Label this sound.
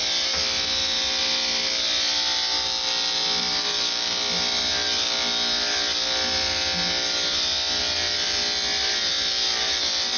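dog clippers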